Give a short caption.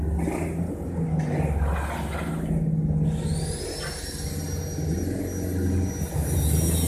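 A power tool working metal.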